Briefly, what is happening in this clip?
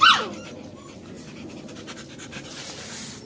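Australian Shepherd puppies moving about on grass, with soft scuffling and ticking.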